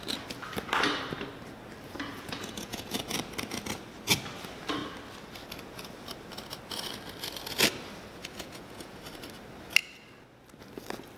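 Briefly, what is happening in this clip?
Hand tools prying and cutting a glued leather sole off a cowboy boot: irregular sharp clicks, snaps and short scraping tears as the sole comes loose.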